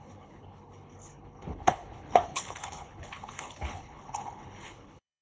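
Clear plastic dome lids pressed onto two plastic drink cups: two sharp clicks about two seconds in, then lighter clicks and handling of the plastic. The sound cuts off suddenly near the end.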